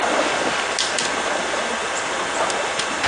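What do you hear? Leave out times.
Shallow water running over rocks, a steady rushing.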